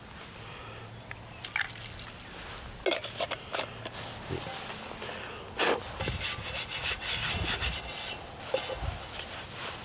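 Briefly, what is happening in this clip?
Scattered light clicks and rustles.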